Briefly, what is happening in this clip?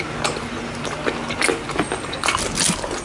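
Boiled shrimp shells being cracked and peeled off by hand: scattered small crackles and clicks, with wet chewing between them.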